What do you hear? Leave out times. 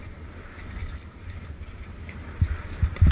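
Skis turning through soft snow: irregular swishes and scrapes with low thumps and sharp knocks.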